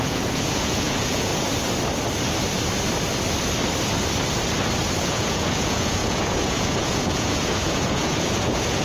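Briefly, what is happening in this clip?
Steady, loud rush of wind over the microphone of a Yamaha R15 V3 motorcycle cruising in sixth gear at about 70 to 105 km/h, with no clear engine note through the noise.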